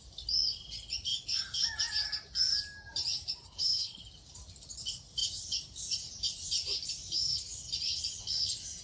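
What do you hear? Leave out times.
Small birds chirping and twittering rapidly and continuously, high-pitched, with insects trilling among them.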